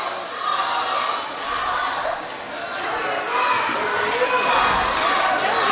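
Gym ambience during a basketball game: a crowd chattering, with a basketball being dribbled on the hardwood court.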